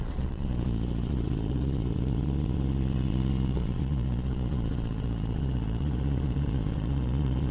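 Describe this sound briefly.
Harley-Davidson Sportster 1200's air-cooled V-twin pulling away and accelerating.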